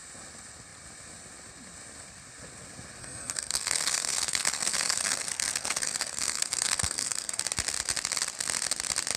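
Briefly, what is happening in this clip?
Flame of Thrones finale fountain firework: a steady hiss of the spark jets.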